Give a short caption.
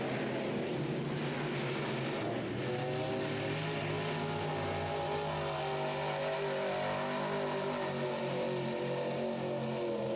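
Crate late model dirt-track race car's V8 at full race speed on a qualifying lap. The engine pitch climbs and falls again and again as it revs through the straights and backs off for the turns.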